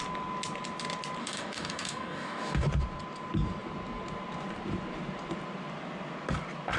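Plastic figure parts clicking and tapping as they are handled and pushed together, with several heavier knocks: a few about three seconds in and two more near the end, as the figure's feet are set down on the desk mat.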